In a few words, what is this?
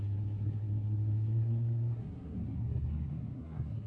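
vehicle engine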